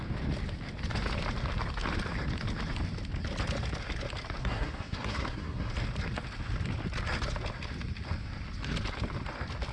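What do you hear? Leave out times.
Mountain bike riding down a rooty dirt trail, heard from a camera on the bike or rider: a continuous low rumble of tyres and wind on the microphone, with frequent knocks and rattles as the bike goes over roots and bumps.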